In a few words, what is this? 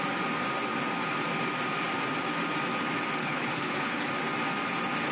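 electric locomotive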